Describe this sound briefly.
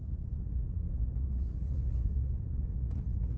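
Car engine and road noise heard from inside the cabin while driving slowly over an icy street: a steady low hum whose pitch shifts a little now and then as the engine speed changes.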